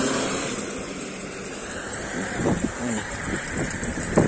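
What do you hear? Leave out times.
A car driving past on the road.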